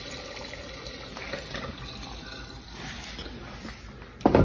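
Gasoline pouring from a plastic gas can through a funnel into a pickup's fuel tank, a steady trickle that tapers off about three seconds in. Near the end, a single loud thump.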